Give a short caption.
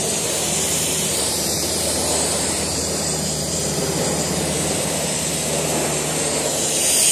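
Water spraying from a garden hose onto plants.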